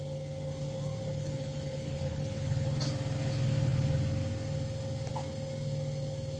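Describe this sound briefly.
Steady electrical hum from a Toshiba Glacio two-door refrigerator running with its defrost timer energised and vibrating.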